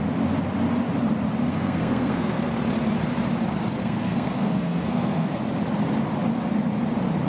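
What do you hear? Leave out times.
Outlaw karts' single-cylinder engines racing around an indoor dirt track, heard first from trackside as an even drone.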